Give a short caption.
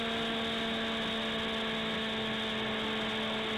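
Electric motor and pusher propeller of a Multiplex EasyStar RC plane, heard through the onboard camera's microphone: a steady whine over loud airflow hiss.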